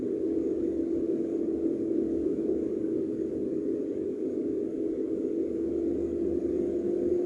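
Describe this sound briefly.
Steady drone of a car's engine and tyres heard from inside the cabin while driving, an even low hum with no sudden changes.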